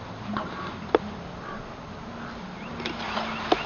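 Knife blade scoring a wooden stick laid across a log, quiet except for two sharp clicks about two and a half seconds apart as the blade presses into the wood. Faint birdsong in the background.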